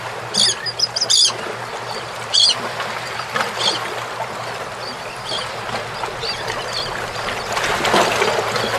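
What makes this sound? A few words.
bird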